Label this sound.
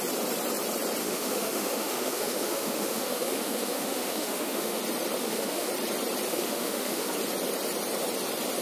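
stream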